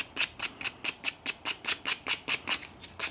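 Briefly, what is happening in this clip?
Sandpaper rubbing back and forth along a poplar wood dowel handle.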